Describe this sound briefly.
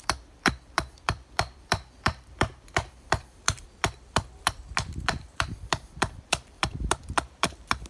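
Small hatchet chopping into the edge of a wooden board held upright on a stump chopping block, roughing out a carving blank to a drawn outline.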